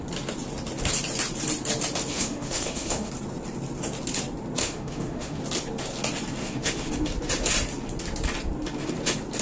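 Plastic packaging of a packet of dark chocolate compound being handled and opened: irregular rustling with scattered clicks and light taps.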